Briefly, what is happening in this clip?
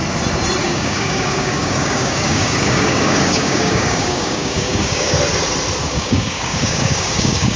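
A train running on the rails: steady, dense rail noise with a strong low end.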